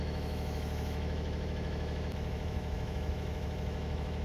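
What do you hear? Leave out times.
Yanmar B37 mini excavator's diesel engine running.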